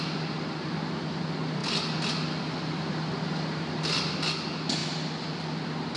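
Steady machinery drone with a low hum in a hot-dip galvanizing shop as a steel ladder is lowered into the molten zinc kettle. Short clusters of sharp hissing pulses come every couple of seconds, about half a second in, in the middle and near the end.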